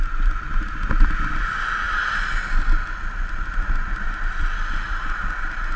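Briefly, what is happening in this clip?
Wind buffeting and road rumble on a bicycle-mounted camera's microphone while riding along a street, with a steady hiss.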